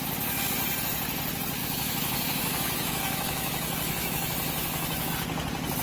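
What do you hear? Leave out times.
Home-built engine-driven bandsaw mill running steadily, its blade sawing through a teak log for much of the time.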